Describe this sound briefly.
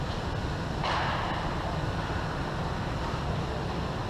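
Ice hockey play near the goal over a steady low rumble: skates scraping the ice and sticks and puck clattering now and then.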